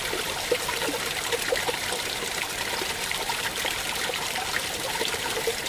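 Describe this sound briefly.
Small forest creek spilling over a low step into a pool: a steady trickling and splashing of running water, with small scattered gurgles.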